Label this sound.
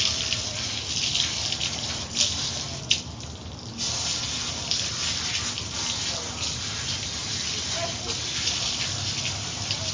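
garden hose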